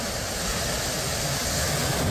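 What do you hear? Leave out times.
Pickup truck ploughing through deep floodwater.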